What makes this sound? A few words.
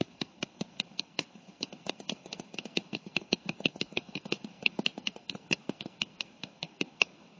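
tent peg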